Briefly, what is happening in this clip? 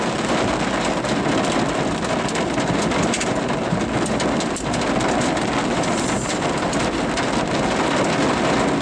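Heavy rain pelting the roof and windshield of a vehicle, heard from inside the cabin as a loud, steady patter of countless fine hits.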